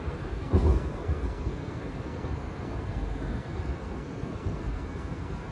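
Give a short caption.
Kawasaki R211A subway train running along the track with a steady rumble of wheels on rail.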